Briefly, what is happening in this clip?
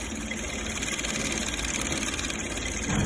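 Automatic industrial sewing machine (a CLF3 mattress-handle double sewing machine) stitching a handle strap onto mattress border fabric, running steadily, with a few sharp clicks.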